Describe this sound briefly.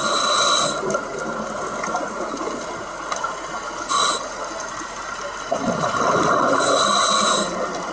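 Scuba diver breathing through a regulator underwater.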